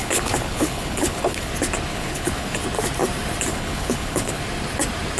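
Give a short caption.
Newborn Presa Canario puppies suckling at their mother's teats.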